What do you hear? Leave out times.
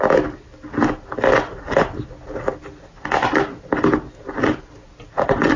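Close-up crunchy chewing of a white chalk chunk.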